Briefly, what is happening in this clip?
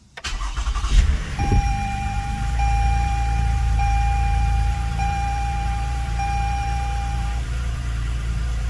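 2019 Lexus ES350's 3.5-litre V6 push-button started from inside the cabin: a couple of clicks, a brief crank.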